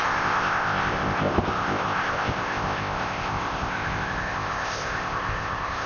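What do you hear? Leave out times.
Steady road noise of a car being driven, heard from inside the car, with a low engine hum under the rush of tyres and wind.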